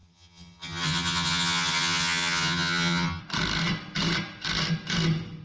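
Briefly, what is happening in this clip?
Cordless impact driver hammering a bolt: a few light clicks.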